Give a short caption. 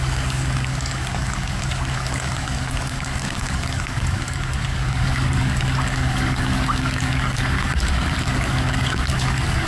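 Light rain falling, scattered drops ticking on water and leaves over a soft steady hiss, with a faint low hum underneath.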